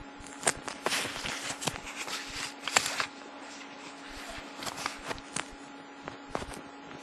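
Handling noise from a microphone being moved about: irregular rustling, knocks and clicks in two busy stretches, over a steady electrical hum.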